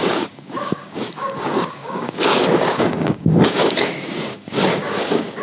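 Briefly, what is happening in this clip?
Irregular rustling and clattering from small plastic toys being handled.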